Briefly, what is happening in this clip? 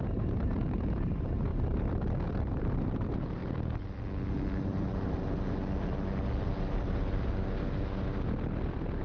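Helicopter in flight with the doors off: steady rotor and engine drone under heavy wind rush on the microphone.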